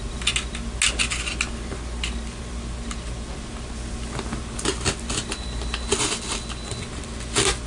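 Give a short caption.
Box cutter cutting into a taped cardboard parcel: scattered clicks and knocks.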